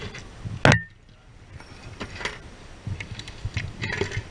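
Handling noise from a rope-access worker's harness gear and hands on the roof: one sharp click about a second in, then faint scattered clicks and scrapes, a little louder near the end.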